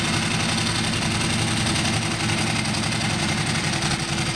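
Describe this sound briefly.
2005 Ducati Multistrada 1000 DS's air-cooled L-twin engine idling steadily.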